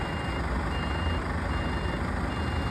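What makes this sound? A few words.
reversing alarm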